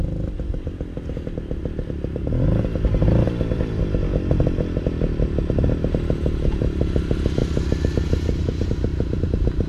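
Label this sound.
moped engine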